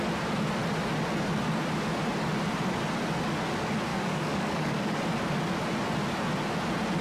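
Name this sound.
water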